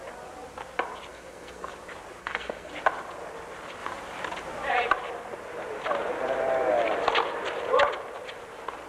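Handball rally: sharp, irregular slaps of a small rubber ball struck by hand and rebounding off a concrete wall and floor, one louder hit about two and a half seconds in, with voices shouting from the court.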